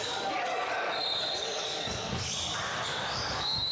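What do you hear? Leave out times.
Basketball game on a hardwood gym floor: the ball bouncing again and again and sneakers squeaking in short high chirps, with echo from the large hall.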